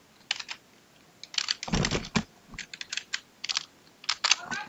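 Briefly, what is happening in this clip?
Typing on a computer keyboard: faint key clicks coming in irregular quick clusters.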